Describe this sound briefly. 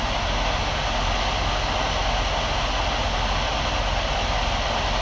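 Steady low rumble with an even hiss inside a vehicle cab: the engine idling with the ventilation fan running.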